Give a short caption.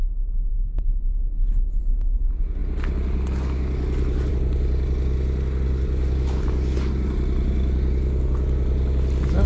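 A vehicle engine running with a steady low drone.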